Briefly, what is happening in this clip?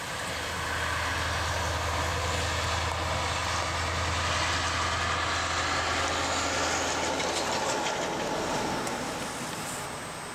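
Scania R580 timber truck's V8 diesel engine running as the truck drives by, a deep steady drone.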